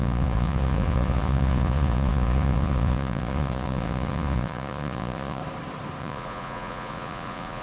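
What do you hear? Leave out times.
Shantui DH17C2 crawler bulldozer's diesel engine working under load while pushing dirt.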